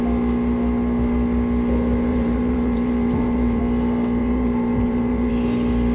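ULKA vibratory pump of a Gemilai CRM3007L espresso machine running with a steady hum while pulling a shot, cutting off suddenly near the end as the extraction stops.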